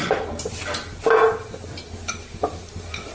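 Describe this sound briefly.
Wooden rolling pin rolling out puri dough on a round metal plate: a few scattered knocks and scrapes of the pin on the plate.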